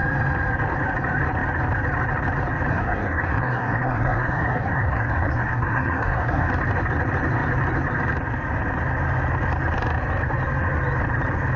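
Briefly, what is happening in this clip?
Dirt late model race car's engine idling steadily, with no revving.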